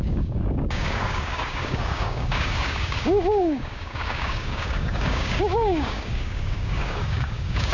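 Wind rumbling on the microphone, joined about half a second in by the loud hiss and scrape of skis carving down firm snow in a steep couloir. Two short rise-and-fall voice calls cut through, about 3.1 and 5.5 seconds in.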